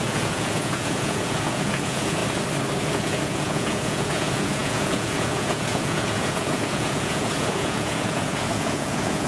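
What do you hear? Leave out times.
Pump running steadily as crude oil and water are pumped into a tank, with the mixture pouring and splashing from a pipe into the tote.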